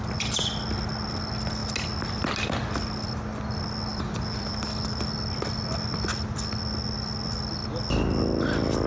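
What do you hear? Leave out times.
Insects chirping in a steady high pulsing trill over a low steady hum, with sharp tennis ball strikes off rackets at intervals.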